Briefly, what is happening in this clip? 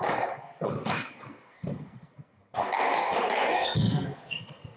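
A squash rally.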